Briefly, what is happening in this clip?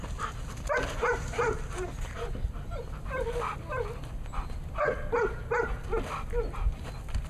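German Shepherd barking hard and repeatedly at a decoy holding a bite sleeve during protection work, in quick runs of barks broken by short pauses.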